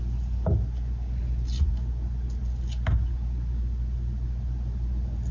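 Kitchen knife slicing through a block of canned luncheon meat on a wooden cutting board, the blade knocking faintly on the board three times, a couple of seconds apart.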